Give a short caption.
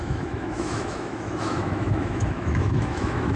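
Footsteps of a person walking on a paved pavement, faint and irregular, over a steady low outdoor rumble.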